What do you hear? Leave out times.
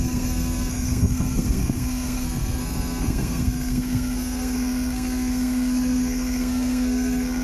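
Loader crane's engine-driven hydraulics running while the boom is raised and folded.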